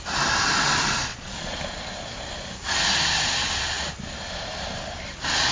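Water buffalo restrained by the head, breathing heavily: three long, noisy breaths about two and a half seconds apart.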